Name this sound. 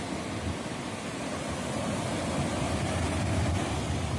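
ocean surf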